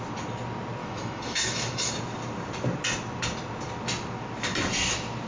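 Light, irregular clicks and clinks of metal dish-rack rods and small parts being handled and fitted together by hand, several over a few seconds.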